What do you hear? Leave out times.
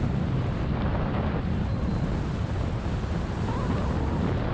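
Wind buffeting the camera's microphone during a parachute descent under an open canopy: a loud, steady, gusting rumble that rises and dips from moment to moment.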